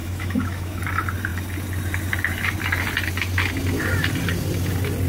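Soda water poured into a glass over ice cubes, fizzing faintly with scattered irregular crackles of bursting bubbles. A low steady hum runs underneath.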